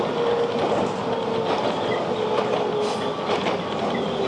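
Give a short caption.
Electric commuter train running along the track, heard from inside the front of the car: steady wheel-and-rail running noise.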